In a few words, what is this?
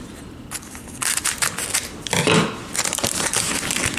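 card pack wrapper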